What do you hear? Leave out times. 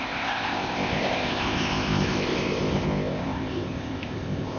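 Road traffic.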